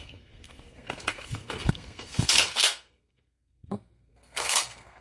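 Rustling and handling noise with a few knocks, then a brief gap of dead silence. After it comes a small thump, and then near the end one short, sharp burst of noise: a Nerf foam-dart blaster firing.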